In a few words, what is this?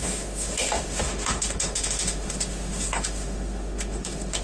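pliers and clamp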